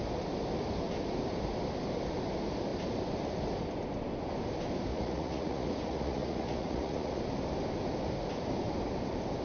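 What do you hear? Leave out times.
Water pouring over a concrete dam spillway: a steady, heavy rush of falling and churning water, with most of its weight low down.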